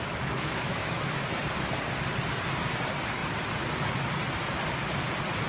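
Steady, even rushing hiss of outdoor background noise, with no distinct events.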